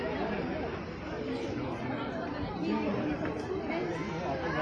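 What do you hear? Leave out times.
Several people talking over one another: overlapping chatter with no single clear voice.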